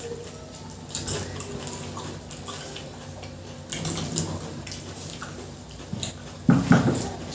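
Soft wet squishing and faint clicks of fingers mixing rice and egg curry on steel plates, with chewing. A louder, fuller sound comes about seven seconds in.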